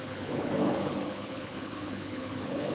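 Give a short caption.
A motor-driven rug-cleaning machine running with a steady hum.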